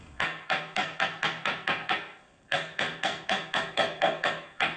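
Wooden mallet tapping pins into the joints of a wooden desk leg assembly. There are two quick runs of sharp knocks, about four a second, with a short pause about two and a half seconds in.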